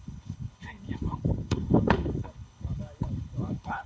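Indistinct voices talking, with a couple of sharp knocks about one and a half to two seconds in.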